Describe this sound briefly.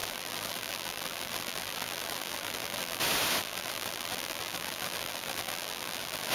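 Waterfall in high flow, whitewater cascading over granite ledges and boulders: a loud, steady rush of water that does not change.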